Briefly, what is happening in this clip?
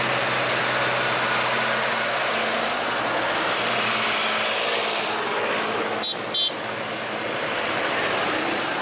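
A procession of tractors, a vintage Fordson among modern tractors, driving past on a road with their diesel engines running steadily.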